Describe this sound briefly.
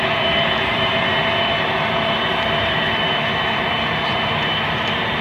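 HO-scale model double-stack container train rolling steadily along the track, a continuous even rumble of small wheels and well cars on rail.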